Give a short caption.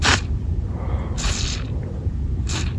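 Aerosol can of penetrating oil sprayed in several short hissing bursts onto a seized, broken-off thumb screw to loosen it.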